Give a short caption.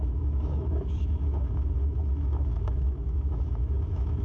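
Steady low rumble of a car's engine and tyres on a wet road, heard from inside the car in rain, with a few brief swishes of the windshield wipers.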